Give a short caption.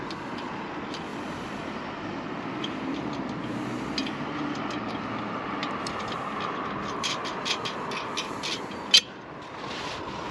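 Light metal clinks and scrapes of galvanised V-bolts and a steel chimney bracket being handled and fitted.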